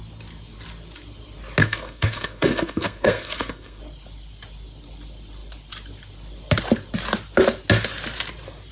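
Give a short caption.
Plastic spoon scooping thick curry custard into aluminium-foil cups: scattered groups of scrapes and taps against the foil, with the foil crinkling, coming in several bouts with quiet gaps between.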